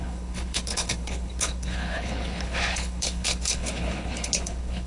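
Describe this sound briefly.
Hobby knife cutting through the stiff fabric spider of a Kicker Hideaway subwoofer's flat aluminum-cone driver: a faint scatter of small, irregular clicks and snips. A steady low hum runs underneath.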